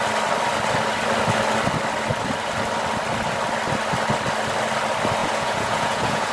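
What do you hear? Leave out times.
A motor running steadily, a continuous drone with a low, uneven rattle under a faint steady hum.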